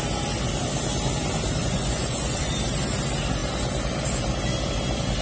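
Steady low drone of a river tugboat's engine running at an even pace as it pushes a loaded barge.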